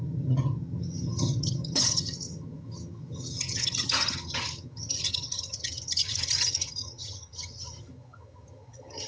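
Kitten scratching and digging in a litter box of coarse clay litter, the granules rattling and scraping in two bursts about three and a half and five and a half seconds in, after a sharp click about one and a half seconds in. A low steady hum runs underneath.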